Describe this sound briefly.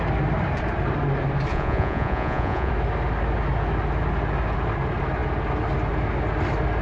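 Universal U650 tractor's four-cylinder diesel engine running steadily at work.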